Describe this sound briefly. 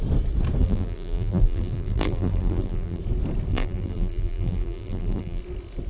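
Wind buffeting the microphone of a bicycle-mounted camera while riding, with road rumble and a steady hum, gradually getting quieter.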